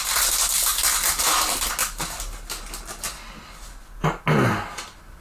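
Foil trading-card pack wrapper being torn open and crinkled by hand, a dense crackle loudest about one and a half seconds in, then quieter rustling of the cards. A brief low sound about four and a half seconds in.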